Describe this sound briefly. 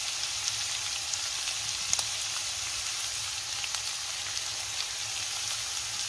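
Beef liver, onion and tomato wedges sizzling steadily in their sauce in a frying pan, with scattered small pops.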